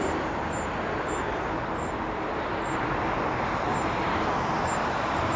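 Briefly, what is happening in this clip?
Robinson helicopter flying overhead, a steady rotor and engine drone.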